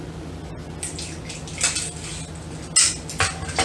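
A desk tape dispenser being handled to take off a piece of tape: faint rustles and scrapes, then one sharp snap about three seconds in.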